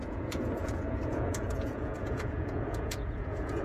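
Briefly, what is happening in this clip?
Scattered clicks and rustling of wires being worked through the access hole in the condenser unit's sheet-metal cabinet.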